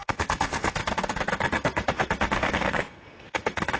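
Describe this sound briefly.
ZSU-23-4 Shilka's quad 23 mm autocannons firing in four long, very rapid bursts.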